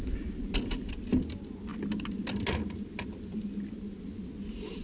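A quick run of sharp clicks and knocks, hard objects handled in an aluminium boat, with one louder knock about a second in.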